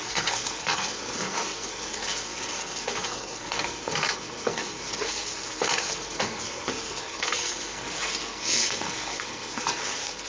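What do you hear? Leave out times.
A spatula stirring and scraping asparagus spears around a stainless steel skillet in irregular strokes, over a steady sizzle of garlic sauce simmering and thickening in the pan.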